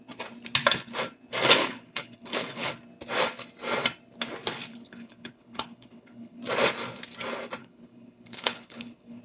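Wooden spoon spreading sticky caramel-coated popcorn across a tray: a string of short rustling, scraping strokes, about one or two a second, with a couple of brief pauses.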